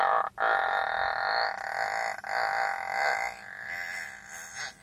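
A woman's wordless voice held in long drawn-out notes, broken by a short gap about half a second in, and growing fainter over the last two seconds.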